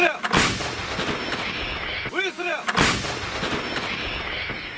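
Towed artillery gun firing two rounds about two and a half seconds apart. Each is a sharp, loud blast followed by a long rolling echo.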